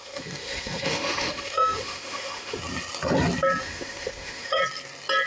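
Carrots, onion and tomato paste sizzling in oil in a metal pot while a spatula stirs them. The spatula knocks against the pot several times with short ringing clinks.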